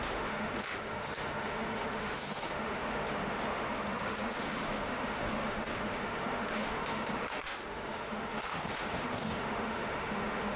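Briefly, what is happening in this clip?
Scattered plastic clicks and clacks of toy spring airsoft and dart guns being handled and worked, with a few louder, sharper snaps spread through.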